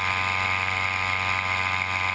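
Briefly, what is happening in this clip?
Paramotor engine and propeller running steadily in flight: a loud, unchanging engine drone with a strong buzz.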